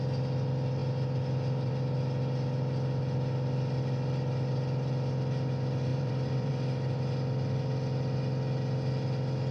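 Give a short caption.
Romanian 060-EA electric locomotive standing with its pantograph raised, its auxiliary machines (air compressor and ventilation blowers) running with a steady low hum.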